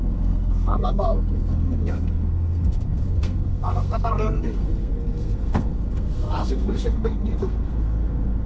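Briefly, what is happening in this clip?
Diesel engine and road noise inside the cab of a moving Renault van.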